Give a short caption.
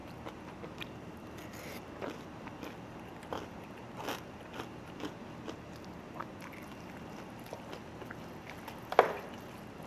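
A person eating noodles and rice.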